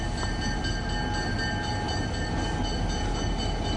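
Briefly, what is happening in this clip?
A diesel locomotive, Swedish-built No. 244, running with steam locomotive 909 coupled behind, rolling slowly toward and past. The engine sound and train noise grow steadily louder as they approach.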